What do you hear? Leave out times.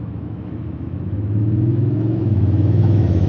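Road traffic going by: a steady wash of engines and tyres.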